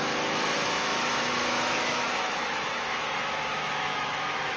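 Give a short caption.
Compound-turbocharged Cummins diesel in a Dodge Ram 2500 Mega Cab making a pull on a chassis dyno.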